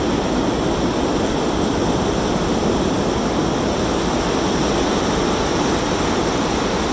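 Ocean surf breaking and washing up on a sandy beach: a steady rush of water.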